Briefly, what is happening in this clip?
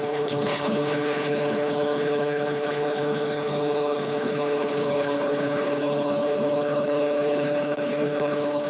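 DRD Rubber die-making rubber-cutting machine running as its cutting head works across a rubber sheet: a steady mechanical hum made of several unchanging tones.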